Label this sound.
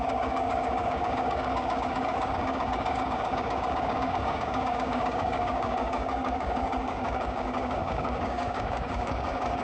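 tractor engine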